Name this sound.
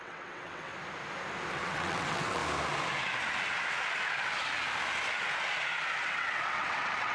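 train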